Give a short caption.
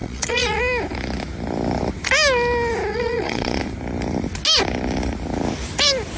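Sleeping ginger kitten purring steadily, with a handful of short, high, squeaky mews over the purr.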